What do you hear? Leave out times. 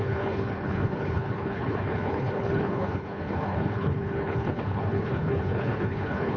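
A 117 series electric multiple unit heard from inside the passenger car, running at a steady speed. Its DC traction motors and gearing hum at a constant pitch over the rumble of wheels on rail.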